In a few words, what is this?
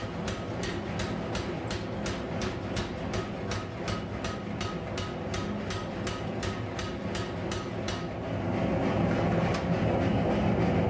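power hammer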